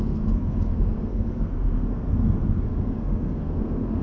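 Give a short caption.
Low road and engine rumble heard inside the cabin of a 2021 Audi A4 Avant while driving. It is steady.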